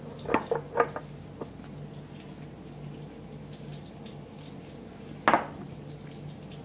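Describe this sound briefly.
Light taps and clicks from a spice container and utensils being handled over a small glass bowl.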